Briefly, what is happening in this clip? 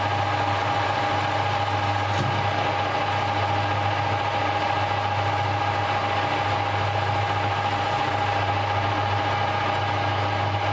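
Harrison L5 metal lathe running at a steady speed with a steady high whine over a low hum.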